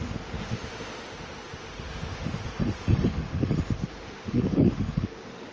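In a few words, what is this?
wind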